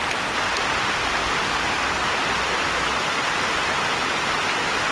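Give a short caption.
Water rushing over the rocks of a shallow river and small waterfall cascades.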